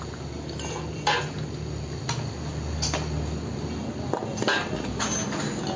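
Steel suspension strut parts clinking and clanking as the strut assembly is taken apart: top mount, spring seat and strut body knocking against each other and the ground. There are about half a dozen sharp metallic clinks, roughly a second apart, over a steady low hum.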